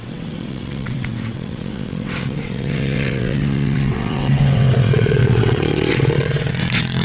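Small youth dirt bike engine running and growing louder as it approaches, its pitch climbing and dropping back a few times as the rider works the throttle and gears.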